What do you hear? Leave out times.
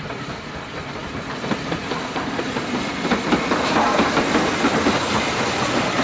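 LSWR T3 4-4-0 steam locomotive working under steam, its exhaust beating in a fast, even rhythm that grows louder as it approaches.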